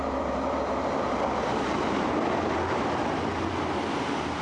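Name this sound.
passenger train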